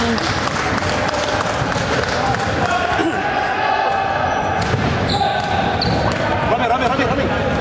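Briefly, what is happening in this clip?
Basketball bouncing on a hardwood gym floor during a game, with players' voices echoing around the large hall.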